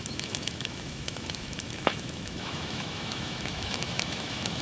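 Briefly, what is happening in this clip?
Open wood fire burning, a steady hiss with scattered sharp crackles and pops from the burning logs.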